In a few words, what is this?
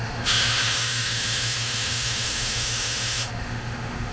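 refrigerant hiss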